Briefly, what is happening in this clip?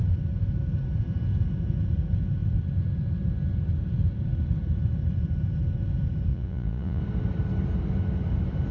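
Steady cabin roar of a Boeing 737-900ER in flight, from its CFM56-7B turbofan engines and the airflow, heard from a window seat over the wing, with a high steady engine whine above the low rumble.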